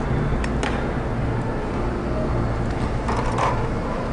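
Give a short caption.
A steady low kitchen hum with a few short metallic clicks and clinks scattered through it, such as metal tongs tapping a stainless steel pot.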